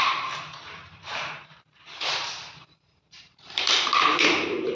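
A cloth rubbing and wiping across a wet ceramic tile floor in short strokes, with small taps and clicks among the strokes.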